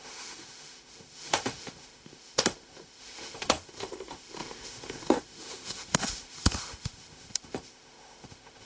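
Handling noise: irregular knocks, clicks and rustles as the camera is moved about close to the microphone.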